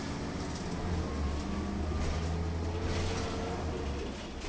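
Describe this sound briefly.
Cummins C8.3 diesel engine of a 1995 Nova Bus RTS transit bus, heard from the back seats, pulling away under power.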